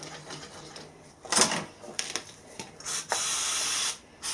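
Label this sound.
aerosol can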